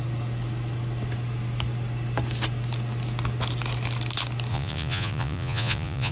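Foil trading-card pack wrapper crinkling and tearing in the hands, in irregular sharp crackles that start about two seconds in, over a steady low electrical hum.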